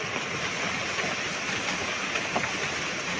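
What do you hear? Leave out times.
Steady background hiss with a few faint clicks and taps.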